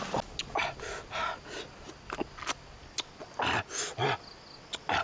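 Water splashing and leaves scraping inside a clay pot in irregular short bursts, with sharp crackles from a wood fire.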